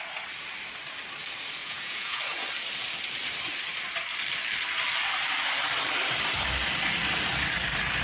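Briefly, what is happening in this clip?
HO scale model Gordon locomotive pulling an express coach along the layout track: the electric motor whirs and the wheels run and click over the rails.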